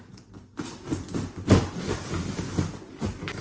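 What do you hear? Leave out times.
A cardboard moving box being opened: a dull knock as the box is shifted.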